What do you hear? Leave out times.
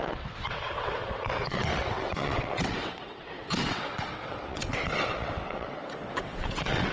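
Shotgun fire on a driven pheasant shoot: around twenty shots at irregular intervals, some close and loud, others farther off down the line of guns.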